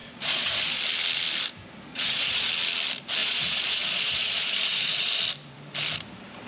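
Ratchet on a long wobble extension clicking in five quick runs, the longest over two seconds, as it backs out an A/C compressor mounting bolt; it stops about six seconds in, followed by a few light ticks.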